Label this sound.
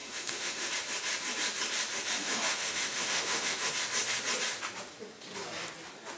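rubbing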